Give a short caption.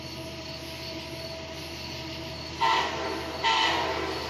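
Approaching diesel freight train sounding its air horn in short blasts, mostly in pairs, about seven in all. Underneath.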